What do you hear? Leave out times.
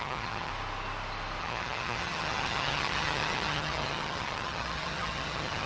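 Explosive demolition of a high-rise tower block of flats.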